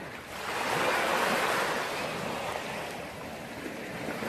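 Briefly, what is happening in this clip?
Sea surf.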